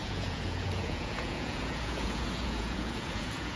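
Street ambience: a steady hiss of car tyres on a wet road, with a low traffic rumble that builds slightly toward the end.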